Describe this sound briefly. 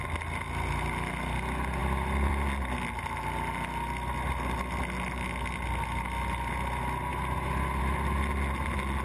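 Buell XB12S's 1203 cc air-cooled V-twin running under way, with wind and road noise. The engine pitch rises and falls slowly as the bike speeds up and eases off through the bends.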